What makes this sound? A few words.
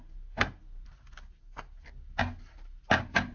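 plastic container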